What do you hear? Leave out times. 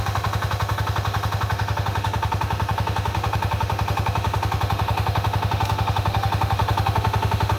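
Two-wheel power tiller's single-cylinder diesel engine running steadily under load, with a rapid, even thudding beat.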